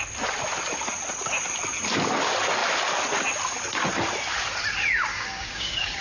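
Water splashing and sloshing in a river, with a louder splash about two seconds in and a shorter one a couple of seconds later. Birds chirp briefly in the second half.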